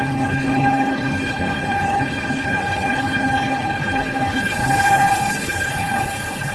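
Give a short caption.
Bombardier TRAXX class 187 electric locomotive pulling away slowly.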